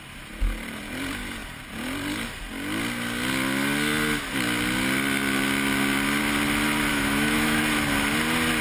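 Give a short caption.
KTM 450 EXC enduro motorcycle's four-stroke single-cylinder engine being ridden hard, its pitch climbing and dropping again and again as the throttle is worked and gears change. It starts quieter.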